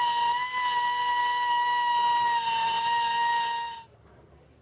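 Stanley pneumatic die grinder with a grinding stone running at speed: a steady high whine over the hiss of exhausting air. The whine cuts off abruptly about four seconds in.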